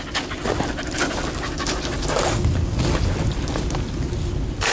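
A dog panting, with scattered crackles and rustles of dry leaves and twigs. The breathy sounds grow louder about four and a half seconds in.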